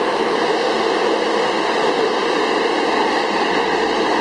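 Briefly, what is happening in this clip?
Alstom R160A-1 subway train pulling out of an underground station.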